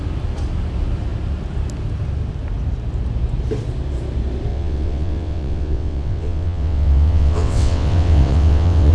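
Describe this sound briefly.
A cat chewing and licking rice close to the microphone, heard as scattered sharp clicks over a steady low rumble.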